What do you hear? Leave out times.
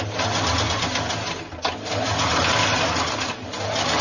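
Brother domestic sewing machine.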